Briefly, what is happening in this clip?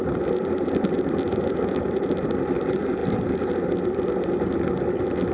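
Steady rush of wind and tyre noise on a bike-mounted camera riding with a road-bike group at about 37 km/h.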